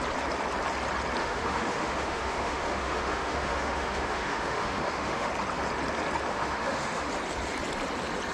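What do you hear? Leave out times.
Steady rush of flowing river water.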